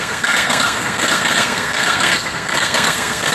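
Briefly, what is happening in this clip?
Passenger coaches of a fast Pakistan Railways train running past close by, the wheels clattering rapidly and unevenly on the rails with a rushing noise.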